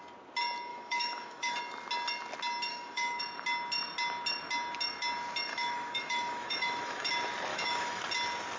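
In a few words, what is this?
level crossing bell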